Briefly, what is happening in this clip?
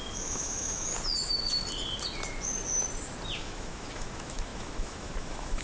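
Footsteps crunching on a dirt and leaf-litter rainforest track, with birds calling.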